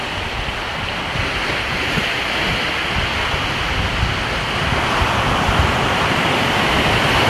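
Sea waves washing onto a beach: a steady rushing that slowly grows louder. Wind buffets the microphone with low, uneven rumbles that are strongest near the end.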